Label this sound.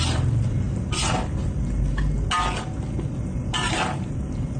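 wok stirring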